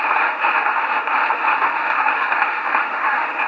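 Studio audience applauding steadily after a punchline.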